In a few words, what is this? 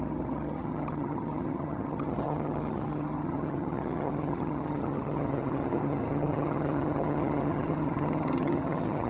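engine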